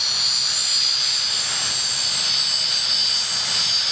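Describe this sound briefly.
Rolls-Royce Avon turbojets of an English Electric Canberra running on the ground, a steady high-pitched whine over a low rumble.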